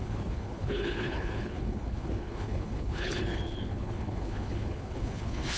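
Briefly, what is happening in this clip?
A man breathing hard through a yoga pose.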